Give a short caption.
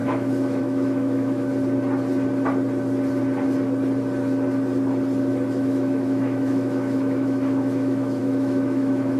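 Washing machine running its spin cycle: a steady hum with a strong constant motor tone, and a few faint light knocks over it.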